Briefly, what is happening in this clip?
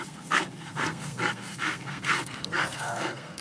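A dog panting hard as it hangs from and bites at a tree branch.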